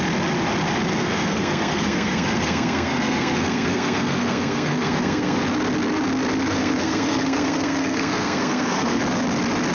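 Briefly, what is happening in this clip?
Engines of a pack of racing go-karts running around the track as a loud, steady din.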